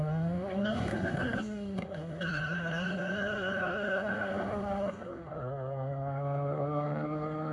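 A small hatchback's engine accelerating hard away from a launch-control start. Its pitch climbs and drops back with gear shifts near the start, about one and a half seconds in and about five seconds in, and it grows fainter as the car pulls away.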